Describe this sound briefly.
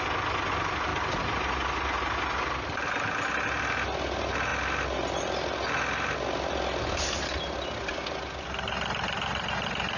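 Engine sound for a toy tractor: a steady low diesel-style drone.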